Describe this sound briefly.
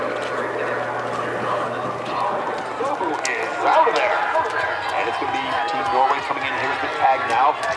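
Coaches and spectators at a cross-country ski course calling out encouragement.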